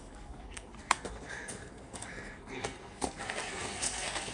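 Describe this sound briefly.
Shuffling footsteps on gravel and light handling noises as a man lifts and carries a large malamute.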